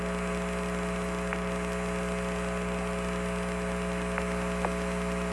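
Steady hum and hiss of the Apollo 15 air-to-ground radio link with the channel open and nobody talking, broken by four faint, short clicks.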